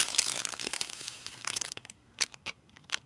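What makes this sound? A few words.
cellophane wrap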